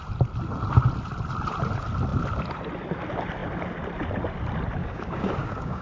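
Sea water splashing and sloshing around swimmers, with wind on the microphone and a couple of short knocks in the first second.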